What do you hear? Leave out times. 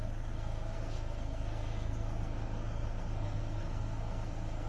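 Diesel engine of an Iveco 72C17 refrigerated truck idling with a steady low hum.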